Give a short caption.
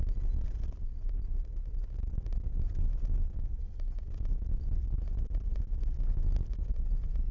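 Steady, loud low rumble of a vehicle and trailer driving on a gravel road, with wind buffeting the microphone and scattered small knocks.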